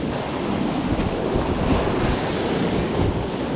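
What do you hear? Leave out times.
Whitewater rapids rushing and splashing close around a kayak running them, a loud, steady wash of water.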